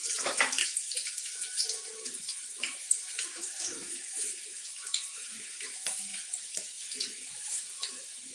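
Vadagam sizzling and crackling as it fries in hot oil in an aluminium kadai: a steady hiss with frequent small pops, the tempering for a fish kuzhambu.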